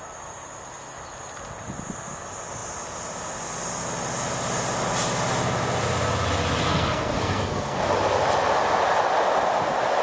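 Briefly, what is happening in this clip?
A Class 67 diesel-electric locomotive's engine running as it hauls a train of passenger coaches past.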